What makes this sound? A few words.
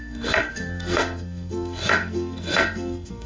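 knife chopping, frying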